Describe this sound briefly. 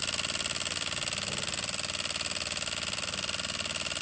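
Microcosm M88 miniature walking-beam steam engine running fast and steady: a rapid, even clatter of its piston, slide valve and flywheel with puffs of exhaust steam. It is running a little faster than ideal and grows slightly quieter over the stretch.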